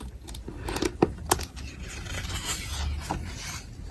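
A picture book's page being turned by hand: faint paper rustling and sliding, with a few light ticks and taps.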